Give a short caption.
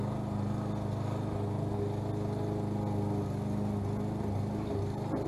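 Small lawn mower engine running steadily at a distance, a constant drone.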